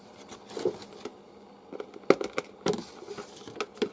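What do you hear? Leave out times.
Hands handling a red plastic basin with a blender motor mounted on it, along with small screws and wire.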